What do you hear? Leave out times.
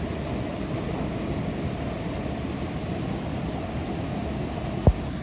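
Waterfall rushing, a loud steady noise of falling water, with three brief knocks.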